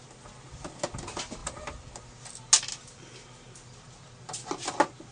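A screwdriver and hands working on an Epson L3110 printer's plastic casing: a few scattered sharp clicks and knocks, the loudest about three seconds in and a cluster near five seconds.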